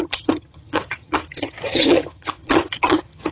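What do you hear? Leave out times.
Close-up eating sounds: wet chewing and mouth clicks of meatball bakso in chilli sambal broth, with several louder slurps of thin noodles.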